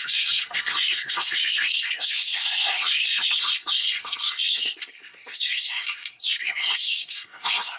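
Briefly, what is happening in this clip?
Budgerigars chattering and warbling almost without a break, with several lower-pitched calls standing out here and there.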